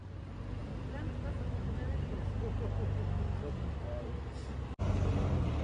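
Terminal tractor engine running with a steady low rumble under the hum of yard traffic, with faint voices in the background. The sound cuts out for an instant about four and a half seconds in.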